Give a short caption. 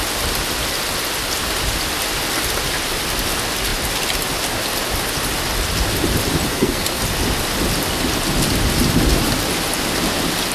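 Steady rain falling on open water.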